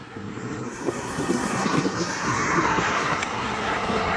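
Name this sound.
wind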